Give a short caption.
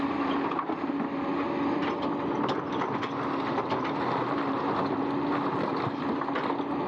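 Komatsu PC200 excavator's diesel engine working steadily under load with a constant hum, while its bucket scoops broken rock from shallow water, stones knocking and scraping against the steel.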